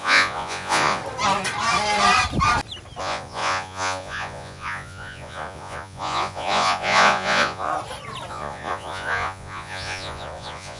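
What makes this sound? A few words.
duck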